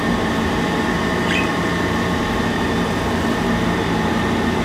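Steady hum of an air conditioner, made up of several fixed tones. A single faint bird chirp comes about a second in.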